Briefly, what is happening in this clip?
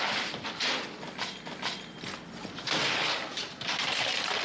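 Wooden drawers being pulled out and rummaged through, with papers rustling and being tossed about and repeated wooden knocks and clatters.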